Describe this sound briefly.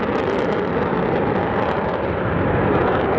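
The twin turbofan engines of two F-15 fighter jets roaring loudly as the jets make a low flyby instead of landing and climb away.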